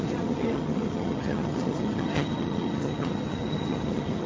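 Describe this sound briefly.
Inside a city bus: steady low engine hum and cabin rumble.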